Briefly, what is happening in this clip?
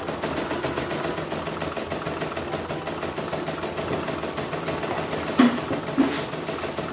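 A CNY computerized embroidery machine stitching a design, a steady fast run of needle strokes over the motor's hum, with a few sharper clicks now and then. The machine is running on a freshly fitted rotary hook, stitching without snagging.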